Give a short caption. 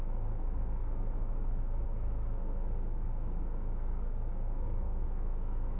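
A vehicle's engine idling in stopped traffic, heard from inside the cab as a steady low hum.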